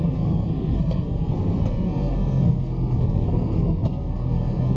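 Bus engine running with a steady low hum and road noise, heard from inside the moving bus.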